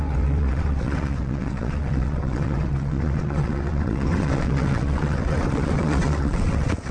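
Bus engine and road noise heard from inside the cabin of a moving bus, a steady low hum under a rushing haze that swells a little past the middle. A single sharp knock comes near the end.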